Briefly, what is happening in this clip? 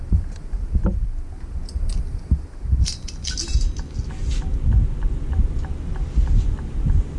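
Hand-tool work on a headlight mount: sharp metal clicks and clinks of a screwdriver and small screws.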